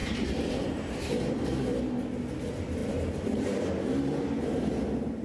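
Motorbike engines running through the tunnel, a steady loud engine sound whose pitch wavers slightly.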